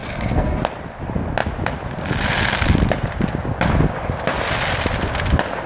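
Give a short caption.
Fireworks going off: many sharp bangs and pops at irregular intervals, some in quick succession, over a continuous rumble of more distant explosions.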